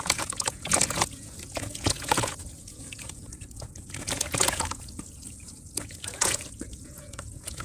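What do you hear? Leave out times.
Hands crushing chunks of dried mud in a tub of water.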